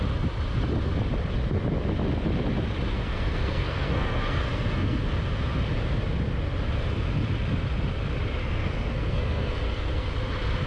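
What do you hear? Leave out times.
Motorcycle riding at steady speed: a loud, steady rush of wind on the microphone with the engine running underneath.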